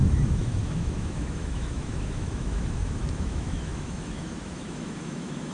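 Low, uneven rumble of wind buffeting the microphone, easing off gradually over the few seconds.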